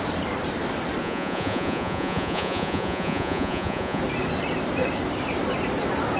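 Small birds chirping now and then over a steady low outdoor rumble.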